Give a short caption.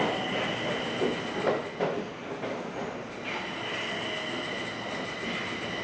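Yokohama Municipal Subway Blue Line 4000 series electric train heard from inside the car as it runs into its terminal stop.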